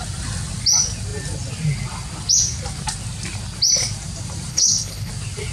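An animal's short, high-pitched chirps, four in a row about a second or a second and a half apart, over a faint steady low hum.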